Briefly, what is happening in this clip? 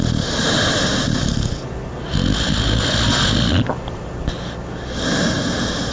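Mixed-breed dog snoring loudly in its sleep.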